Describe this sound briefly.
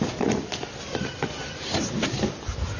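Cardboard phone packaging being handled: scattered light taps, scrapes and rustles as the box parts and inner tray are moved.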